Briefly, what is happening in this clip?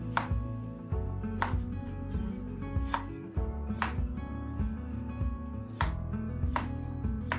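Kitchen knife cutting peeled chayote on a wooden cutting board.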